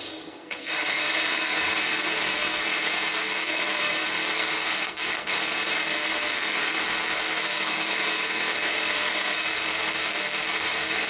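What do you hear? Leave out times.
AC TIG welding arc on aluminium, the machine set to 150 Hz.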